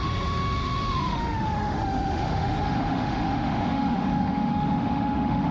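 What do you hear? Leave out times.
DJI FPV drone's motors and propellers whining in flight over a rushing noise.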